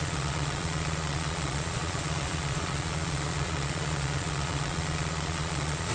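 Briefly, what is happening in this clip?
A Kongskilde pneumatic grain suction blower and the Deutz-Fahr tractor powering it run together as a loud, steady machine drone with a held hum and fan whine.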